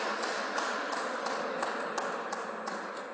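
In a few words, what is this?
table tennis ball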